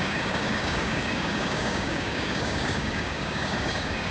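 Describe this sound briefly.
Freight train cars, including tank cars, rolling past at close range: loud, steady noise of steel wheels on rail.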